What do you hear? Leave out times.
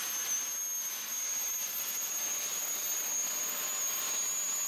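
French Army Gazelle helicopter's Turbomeca Astazou turboshaft running on the ground with the rotor turning. A loud, steady turbine rush carries a high whine that rises slowly in pitch.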